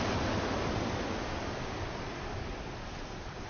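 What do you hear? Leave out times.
Sea waves breaking on the beach.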